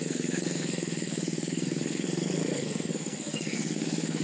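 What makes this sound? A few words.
motorcycle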